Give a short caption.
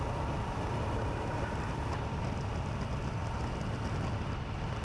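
Two-seater go-kart running at speed on a track: a loud, steady motor rumble with wind on the kart-mounted microphone, and a whine whose pitch rises and falls a little as the kart speeds up and slows through the corners.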